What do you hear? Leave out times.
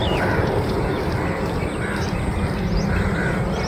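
Many birds calling, with short calls scattered throughout, over a steady low rumble.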